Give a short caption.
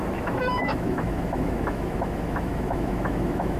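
A 44-tonne lorry's diesel engine running at low revs as the truck reverses slowly.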